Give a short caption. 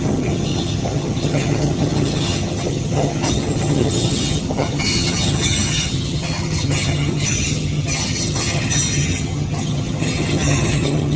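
Double-stack container cars of a freight train rolling steadily past: a continuous rumble with rapid clatter of steel wheels over the rails.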